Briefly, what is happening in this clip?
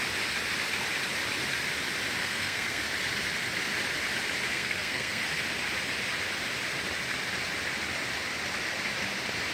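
Waterfall pouring steadily into a pool, a continuous rush of falling water.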